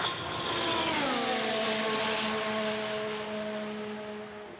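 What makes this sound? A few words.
race car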